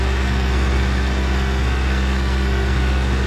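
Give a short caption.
Rayco RG50 stump grinder's engine running steadily just after being started.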